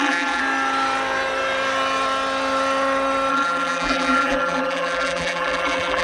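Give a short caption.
Engine of a radio-controlled Robbe Ecureuil model helicopter running steadily in flight, a buzzing tone whose pitch wavers slightly as it flies.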